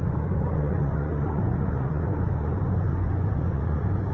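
Airplane on landing approach: steady engine noise, a low hum under an even rush that holds level.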